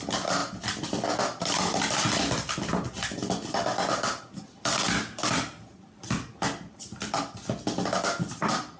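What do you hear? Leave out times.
Speed Stacks plastic sport-stacking cups being stacked up and down fast on a stacking mat.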